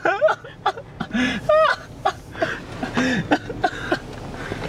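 Several people's voices inside a car: short exclamations, chuckles and coughs, with no clear words, broken by a few sharp clicks.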